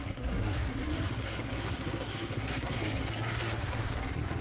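Motorcycle engine running steadily just after being started, as the bike moves off.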